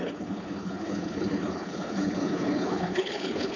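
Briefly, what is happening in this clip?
Drill press running, its bit cutting holes through a piece of steel square tubing, a steady motor hum with a grinding whine from the bit.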